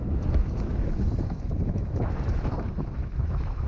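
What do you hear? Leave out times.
Wind buffeting a GoPro Hero5 Black's microphone at downhill-riding speed, with knobby tyres rumbling over loose gravel and the Scott Gambler downhill bike clattering over the bumps.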